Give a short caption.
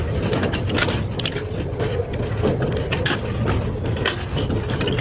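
Double-shaft shredder's steel cutter rotors crushing and tearing apart a cast-metal piston compressor pump. A steady heavy grinding, cut through by many sharp cracks and snaps of breaking metal.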